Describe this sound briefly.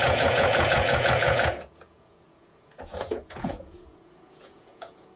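Singer 4432 sewing machine stitching a hem at speed, the needle strokes coming in a rapid even rhythm.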